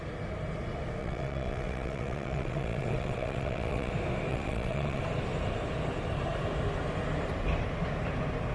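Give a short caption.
City street ambience.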